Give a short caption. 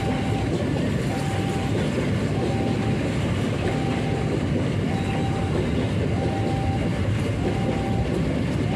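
Empty flat freight wagons rolling past on the rails with a steady clatter of wheels over the track.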